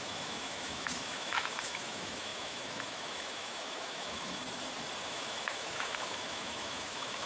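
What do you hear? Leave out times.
Crickets chirring in a steady, high-pitched trill.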